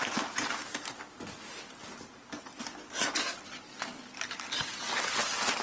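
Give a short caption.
Plastic shrink-wrap crinkling and being torn off a cardboard box, with the box's flaps handled, in irregular rustling bursts and a few sharp snaps.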